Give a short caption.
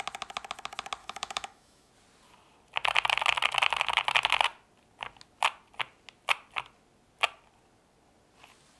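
Fast typing on a NuPhy Air60 V2 low-profile mechanical keyboard, whose case is lined with foam to damp reverberant noise.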